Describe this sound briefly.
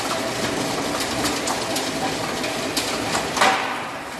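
SL-370 log debarker running under its electric motor, a steady mechanical hum and rumble as a log is fed through and its bark stripped.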